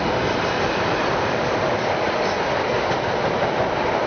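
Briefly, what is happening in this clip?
Metro-North M-series electric multiple-unit commuter train running through the station close by: a steady rumble of wheels on rail with scattered clicks over the joints.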